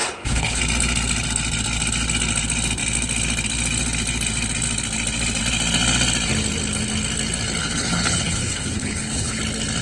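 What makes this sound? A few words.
car engine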